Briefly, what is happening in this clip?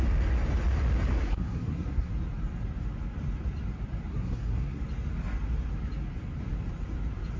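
Steady low rumble of a car driving on the road, heard from inside the cabin.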